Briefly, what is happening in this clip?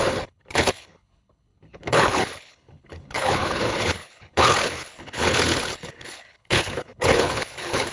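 Power tools working a plastic panel.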